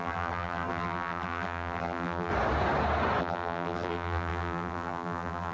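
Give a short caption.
A vehicle passing by.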